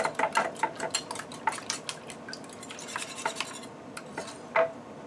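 Wire whisk beating eggs and heavy cream in a ceramic bowl: a quick run of clicks as the wires strike the bowl, thinning out and fading about three to four seconds in, then one louder clink near the end.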